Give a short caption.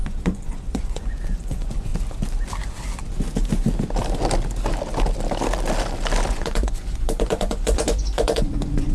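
Irregular knocks and clicks of cut bamboo pieces being handled and fitted together.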